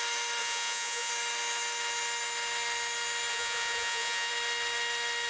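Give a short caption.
Router spinning a bearing-guided cutter at high speed, a steady high machine whine, while it cuts the edge of an MDF pattern.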